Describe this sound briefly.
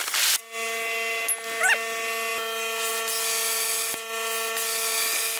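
Hypertherm Powermax 45 plasma cutter torch cutting through 5-inch steel pipe: a loud, rough hiss from the arc that cuts out briefly and restarts many times along the cut.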